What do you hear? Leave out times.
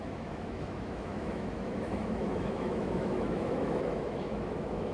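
Tokyu 2020 series subway train running through a tunnel, heard from inside the car.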